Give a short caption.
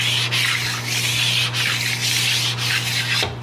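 A utensil scraping and pushing food across a hot cooking surface in irregular strokes.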